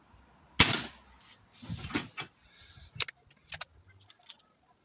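BSA Lightning SE gas-ram break-barrel air rifle firing once, a sharp crack about a second in. A scatter of smaller clicks and knocks follows as the rifle is broken open to cock it and a pellet is taken from the tin.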